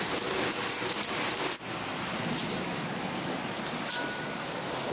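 Steady rain falling on a wet concrete patio, with a sudden brief drop about two seconds in.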